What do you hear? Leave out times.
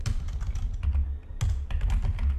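Typing on a computer keyboard.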